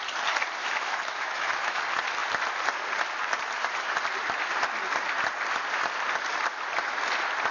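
Audience applauding: dense, steady clapping from many hands that starts at once and dies away near the end.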